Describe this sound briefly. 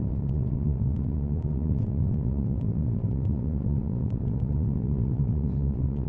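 Airbus A330's Rolls-Royce Trent 700 turbofans at takeoff power, heard inside the cabin.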